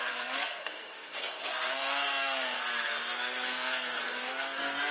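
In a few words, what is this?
chainsaw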